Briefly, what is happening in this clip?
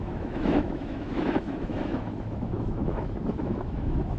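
Wind buffeting the microphone while moving downhill, with the hiss and scrape of a snowboard sliding over packed snow, a few stronger scrapes standing out.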